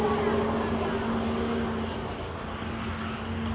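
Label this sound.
vehicle engine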